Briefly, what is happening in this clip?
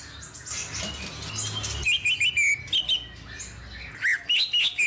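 Green leafbird (cucak ijo) in a cage singing loudly: quick runs of sharp whistled notes, chirps and rising and falling sweeps in several bunches, with a few longer held whistles. It is a prize-winning contest bird in top singing form.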